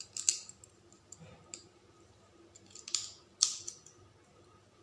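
A few sharp clicks of a raw eggshell being tapped and picked at to make a small hole for draining out the white: one about half a second in, then two about half a second apart past the three-second mark.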